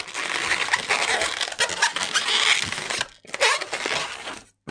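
Latex 260Q modelling balloon squeaking and rubbing as it is twisted and handled. The dense squeaking stops about three seconds in, leaving a few short squeaks.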